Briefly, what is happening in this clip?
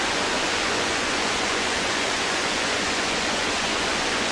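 Loud, steady rush of wind on the microphone of a camera riding on a fast-moving motorcycle, with no engine note standing out.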